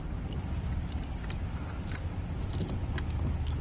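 Scattered light clicks and taps from fishing tackle being handled (rod, reel and lure), over a low steady hum that grows a little louder about two and a half seconds in.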